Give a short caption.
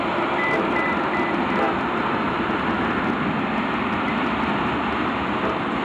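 Freight train of loaded tank cars rolling past, a loud steady noise of wheels on rail.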